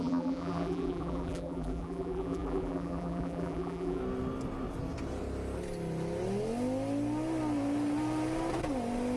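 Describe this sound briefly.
Tuned Audi TT RS's turbocharged five-cylinder engine at full throttle in a drag launch, its pitch climbing and dropping back at each gear change.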